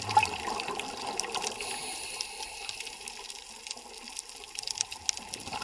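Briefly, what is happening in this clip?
Underwater ambience heard through an action camera's waterproof housing: a steady muffled water rush full of scattered small clicks and crackles.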